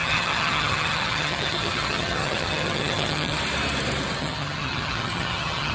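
HO scale model freight cars rolling along the track, a steady rolling rumble of small wheels on rail, over a low steady hum.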